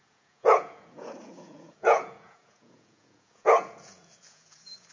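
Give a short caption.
Dogs barking in short, sharp, irregular barks, about ten in all, with lower, drawn-out growling between some of them, as dogs on either side of a wooden fence challenge each other.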